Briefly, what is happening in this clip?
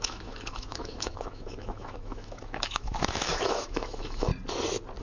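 Close-miked eating: a dense, continuous run of bites, crunches and chewing sounds, with many short sharp clicks.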